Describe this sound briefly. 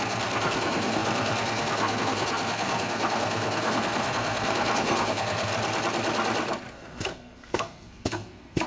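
Kingmax PSM-5020 computerized heavy-duty pattern sewing machine stitching rapidly through thick sling webbing, a loud, fast, steady clatter.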